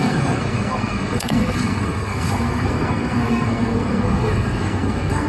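Classroom room noise: a steady low hum with faint background voices, and a sharp double click about a second in.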